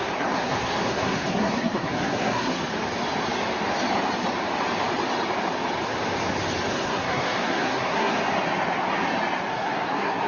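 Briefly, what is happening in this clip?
Express passenger train passing at high speed close by: a loud, steady rumble of wheels on rail with a rapid clickety-clack of the coaches' wheels over the rail joints.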